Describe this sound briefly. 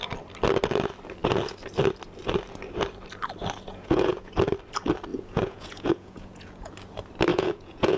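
A person biting and chewing chunks of ice, close to the microphone.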